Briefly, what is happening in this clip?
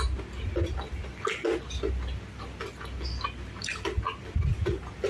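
Close-up eating of crispy fried tofu meatballs with rice: wet chewing with many short crunchy clicks and crackles.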